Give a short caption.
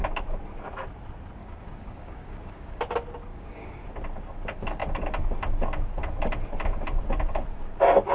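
Light clicks and knocks at an irregular pace over a low rumble.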